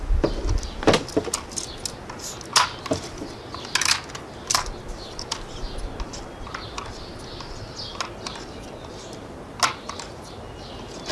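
Umarex NXG multi-pump air rifle being worked between shots: a string of sharp clicks and clacks from pumping and loading, spread unevenly a second or more apart. Wind rumbles on the microphone near the start.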